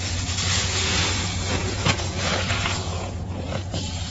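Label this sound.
sponge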